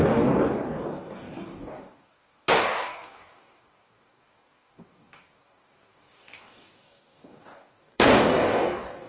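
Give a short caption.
Explosive charges going off one after another inside a sculpted skull, tearing holes through its shell.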